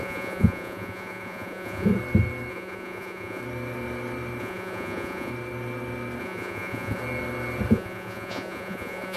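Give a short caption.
Dough mixer motor running steadily with a hum, mixing the wet ingredients of a donut dough. A few short knocks and thumps come through.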